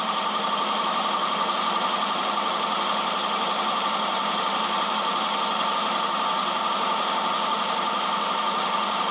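Treadmill DC motor belt-driving a benchtop horizontal mill through pulleys, running steadily with a constant whine over a hum.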